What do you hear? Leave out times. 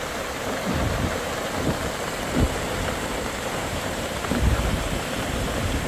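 Steady heavy rain.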